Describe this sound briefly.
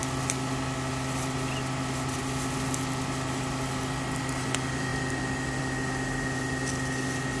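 ZVS flyback driver running with a steady electrical hum, under the faint hiss and crackle of high-voltage discharge through the hot bulb glass, with a few sharp snaps.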